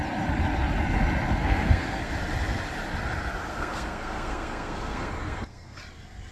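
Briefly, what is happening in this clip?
A car passing on a tarmac road, heard as a steady rushing noise over a low, uneven rumble.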